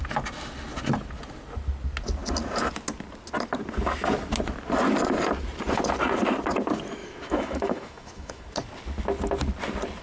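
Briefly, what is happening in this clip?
Plastic power connectors and their cables being handled and plugged in: scattered small clicks, rattles and clinks.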